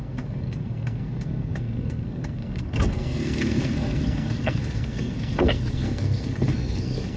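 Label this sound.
vehicle engine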